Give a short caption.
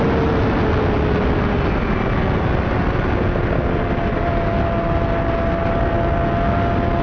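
600cc inline-four sport bike engine at high revs in sixth gear, close to top speed, heard from the rider's seat under heavy wind rush.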